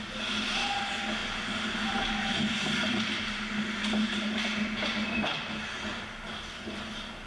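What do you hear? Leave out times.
Ice hockey play heard from the net: skates scraping and hissing on the ice over a steady low hum.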